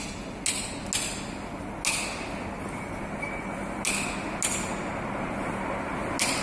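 Panasonic industrial ceiling fans running with a steady rush of air. Over it come seven sharp clicks at uneven intervals, each with a short ring after it.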